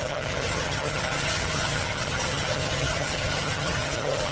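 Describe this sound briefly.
Steady low hum of a large store's background noise, with faint voices coming and going over it.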